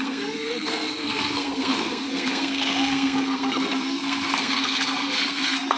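Concrete lift mixer machine's engine running steadily with a constant hum, over a noisy jobsite background.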